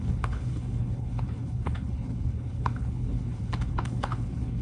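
Dial-pad keys of a Mitel 6930 desk phone clicking as they are pressed, single presses and quick runs of two or three taps, multi-tap entry of letters, over a steady low hum.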